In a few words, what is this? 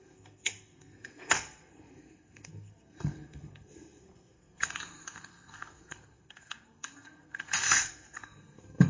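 angle grinder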